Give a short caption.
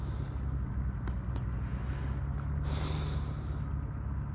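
A steady low rumble with a faint hiss over it.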